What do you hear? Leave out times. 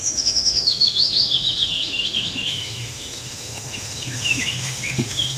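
Birds chirping and trilling.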